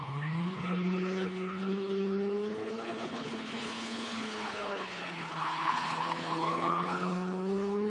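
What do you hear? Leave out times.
Fiat Cinquecento rally car driven hard.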